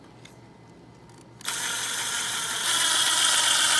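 Cordless drill running, driving a self-tapping screw through a plastic flap into a bike frame. The whir starts suddenly about one and a half seconds in and grows louder about a second later.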